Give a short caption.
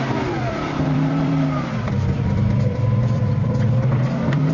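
GAZ-66 truck's engine working hard through deep mud and slush.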